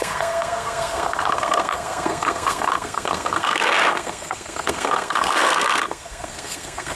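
Close rustling and clattering of a paintball player's gear as he crouches and moves, with many sharp clicks and rattles and two louder rustles about four and six seconds in.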